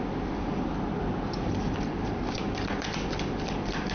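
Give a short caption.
A tarot deck being shuffled and handled, giving many irregular crisp card snaps and flicks.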